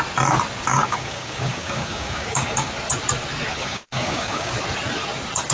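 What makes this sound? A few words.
computer clicks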